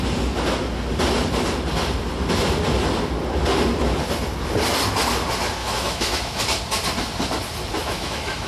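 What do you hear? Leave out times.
Hankyu 1000-series electric train heard from inside the car, running with a steady low rumble.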